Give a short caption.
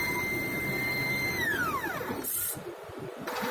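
Nema 17 stepper motors of a homemade GRBL pen plotter driving its lead-screw axes.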